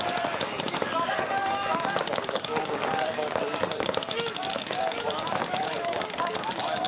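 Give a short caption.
Many paintball markers firing rapid streams of shots at once, making a continuous fast rattle, with voices shouting over it.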